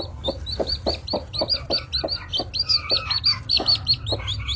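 A chick peeping in a fast, steady run of short high cheeps, about five a second, louder and quicker around the middle, with a broody hen's low clucks close by.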